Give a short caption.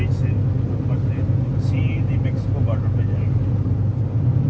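Steady low drone of a heavy truck's engine and road noise, heard from inside the cab while cruising on a highway.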